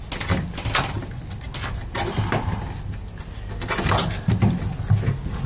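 Hands working at the rubber door seal and inside the drum of a front-loading washing machine: scattered rustling and scraping with light knocks, the sharpest a little past the middle.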